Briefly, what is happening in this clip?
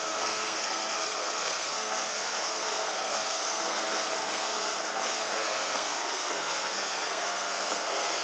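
Small motorboat under way at speed: a steady rush of wind and water spray along the hull, with the engine's faint even tone running underneath.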